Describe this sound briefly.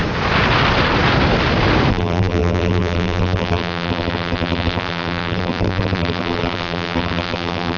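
Heavy wind buffeting on the action camera's microphone at riding speed, over the KTM Duke 390's single-cylinder engine running.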